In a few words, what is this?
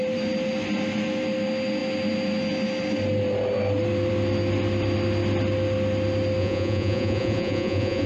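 dust extractor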